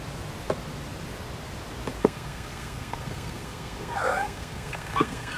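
Siamese mother cat and her nursing kittens purring, a low steady rumble, with a few soft clicks and a couple of short, faint kitten squeaks about three and a half and five seconds in.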